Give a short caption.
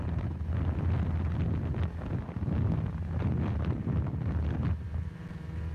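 Snowmobile engine running under way along a trail, with wind buffeting the microphone.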